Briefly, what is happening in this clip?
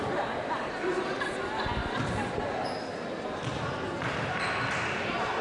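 A basketball bounced on a hardwood gym floor as a player readies a free throw, over a steady murmur of spectator voices in a large, echoing gym.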